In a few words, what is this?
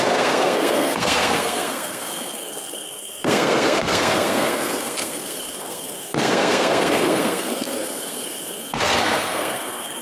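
fireworks cake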